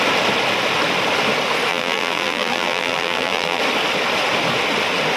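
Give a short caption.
Shallow, muddy river rushing and splashing over rocks in small rapids, a steady unbroken rush of water.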